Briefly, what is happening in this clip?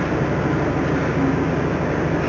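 A steady, even noise with a low hum underneath, unbroken throughout and with no speech.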